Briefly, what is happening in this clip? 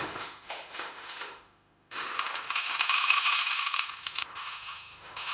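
A coffee bag crinkles in short bursts as it is handled.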